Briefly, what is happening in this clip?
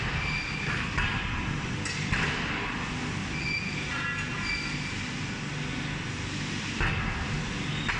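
Forging hammer striking red-hot steel.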